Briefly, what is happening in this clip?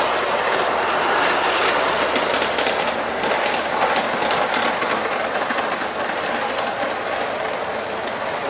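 Large-scale garden-railway model of a steam locomotive pulling its train along the track. A steady running noise with the clicking of wheels over rail joints, going on without a break.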